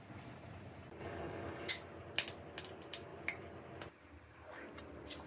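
Close-miked candy eating: faint mouth sounds broken by about five sharp bite clicks between one and a half and three seconds in.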